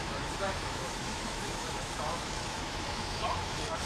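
Steady city street ambience: a low rumble of traffic with faint, distant voices.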